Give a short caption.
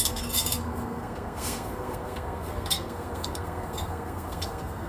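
Metal tent pegs clinking and rattling together in a hand as they are carried, in short jingling bursts.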